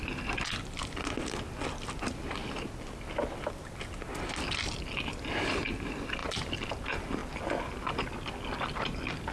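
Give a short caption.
A person biting and chewing garlic barbecue fried chicken wings: irregular crunchy bites and wet chewing clicks, in clusters with short lulls between.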